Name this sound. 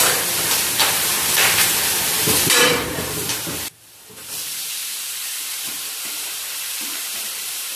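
frying food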